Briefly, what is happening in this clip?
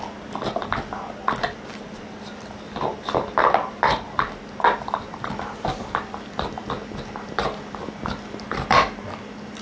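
Pit bull gnawing an antler chew: irregular scraping and clicking of teeth on hard antler, coming in busy spells with pauses between.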